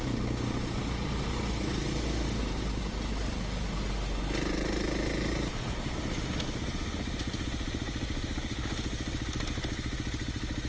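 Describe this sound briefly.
Off-road motorcycle engine running under load, its pitch rising and falling several times as the throttle is opened and closed over the terrain.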